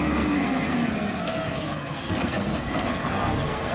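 Automated side-loader garbage truck's diesel engine running steadily with a low hum, while its hydraulic arm grabs and lifts a curbside cart; a pitched tone falls away in the first second and a half.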